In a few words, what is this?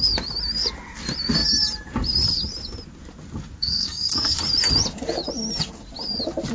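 pigeon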